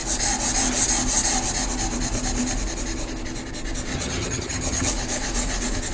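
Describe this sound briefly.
A stylus scribbling back and forth on a touchscreen while shading in an area, a faint continuous rubbing and scratching, over a steady low electrical hum.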